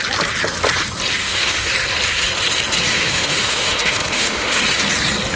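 Water running and splashing in an outdoor dog drinking fountain as a corgi drinks from its bowl, with a few short splashy clicks in the first second.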